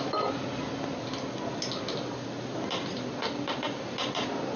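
A plastic measuring spoon clicking and tapping against a small plastic spice container: about eight light, sharp clicks scattered irregularly.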